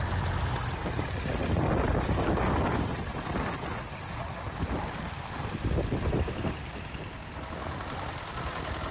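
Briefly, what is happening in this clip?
Vintage tractor engines running at low speed as tractors pass close one after another, among them a grey Ferguson and an Oliver 500 diesel.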